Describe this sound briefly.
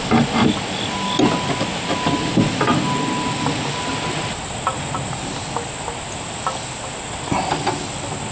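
Pipe wrench working a threaded tee onto a black iron gas pipe: scattered metal clicks and clinks as the fitting is turned tight.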